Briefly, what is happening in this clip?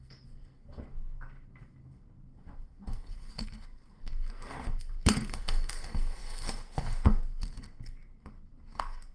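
Upper Deck hockey card packaging being torn open and crinkled, with cards handled and set down.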